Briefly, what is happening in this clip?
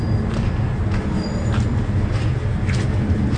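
Steady low rumble with light footsteps on pavement at a walking pace.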